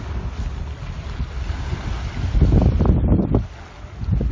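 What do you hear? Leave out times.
Wind buffeting a mobile phone's microphone at the seashore.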